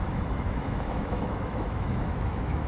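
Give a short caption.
Road traffic on a multi-lane road, with engines and tyres of passing cars.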